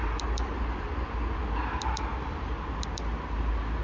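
Short clicks from the push buttons on an electric scooter's handlebar display being pressed, heard as three pairs of quick ticks about a second apart over a steady low rumble.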